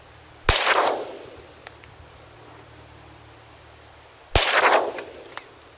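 Two pistol shots, about four seconds apart, from a Glock 20 in 10mm Auto fitted with a 6-inch Lone Wolf barrel, each followed by about a second of fading echo. Faint short clicks follow each shot.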